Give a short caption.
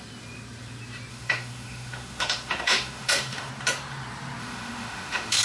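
Torque wrench clicking as the skid-plate bolts are tightened to 85 inch-pounds: scattered sharp ratchet clicks that come faster and louder as it goes.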